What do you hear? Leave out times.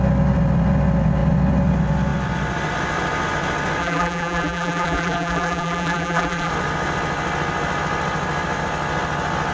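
Engine-driven mobile rice mill running steadily, its engine and spinning huller and polishing wheel making a constant machine drone with a steady whine.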